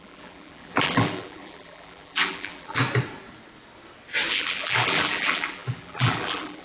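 A Lenovo ThinkPad X230's touchpad buttons and keys being clicked by a gloved hand: short groups of clicks, with a longer, busier stretch of clicking and rubbing near the middle.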